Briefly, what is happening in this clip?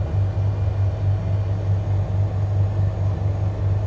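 A steady low hum with an even hiss over it, unchanging throughout, with no distinct events.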